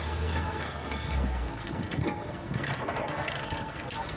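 A vehicle driving along a rough dirt track, its engine running with scattered knocks and rattles from the bumpy ride. A deep hum drops away about a second in.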